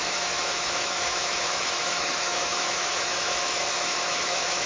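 Cordless battery drill running steadily at slow speed, a constant motor whine, twisting a pair of wires clamped in its chuck into a neat twisted pair.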